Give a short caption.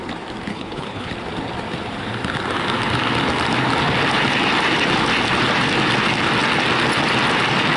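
Model freight train of Hornby HAA hopper wagons running on the layout track: a steady rolling hiss of wheels on rails.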